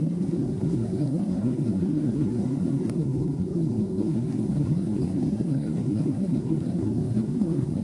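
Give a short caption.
Steady low cabin roar of a Boeing 777-300ER climbing after takeoff: its GE90-115B turbofan engines and the rush of air over the fuselage, heard from inside the passenger cabin.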